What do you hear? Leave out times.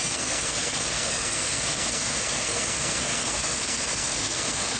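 Small waterfall pouring steadily in several streams over a rock ledge and splashing into a shallow pool, an even rushing of water.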